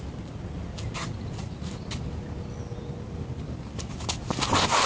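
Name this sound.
footsteps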